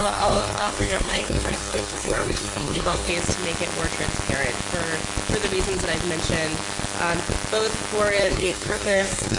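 Speech, heard through a dense, steady crackle of clicks.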